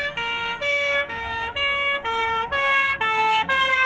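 Two-tone police siren alternating steadily between a higher and a lower note, about two notes a second.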